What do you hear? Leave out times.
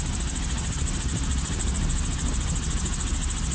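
Robinson light helicopter's piston engine and rotor running steadily, a constant low throb with an even high hiss above it.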